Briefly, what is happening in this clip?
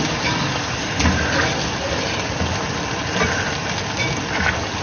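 Chicken curry sizzling and bubbling faintly in a nonstick frying pan.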